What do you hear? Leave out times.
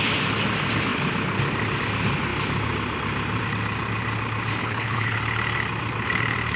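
Manitou Ranger backhoe loader's diesel engine running steadily, its sound swelling and easing as the hydraulics hold and shift the machine on its bucket and stabilisers.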